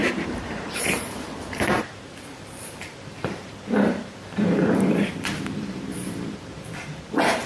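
Puppy giving a run of short yaps and growls, about half a dozen over the stretch, with one longer growl about four and a half seconds in and the loudest yap near the end.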